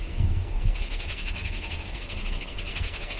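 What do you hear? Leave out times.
A faint, steady fine rattling of Cajun seasoning being shaken from a spice shaker can and sprinkling onto raw meat.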